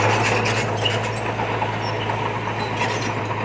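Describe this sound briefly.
A heavy machine's diesel engine running steadily, with scattered clanks and clicks.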